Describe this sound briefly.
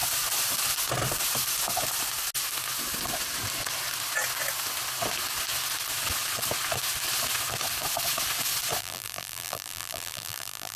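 Grated onions and chopped peppers sizzling and crackling in oil in a frying pan.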